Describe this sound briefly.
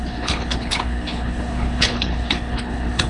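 Irregular light metallic clicks and clinks of tire-chain links and a hand tool as a Terra Grip traction chain is worked into place on a tractor's rear tire, over a steady electrical hum.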